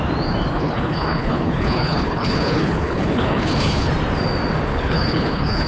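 Train station ambience: a steady low rumble, with a series of short, high, slightly falling chirps repeating every half second or so over it.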